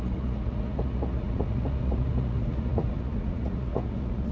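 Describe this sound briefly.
Scania P360 truck driving at a steady pace, its engine drone constant, with frequent small rattles and knocks.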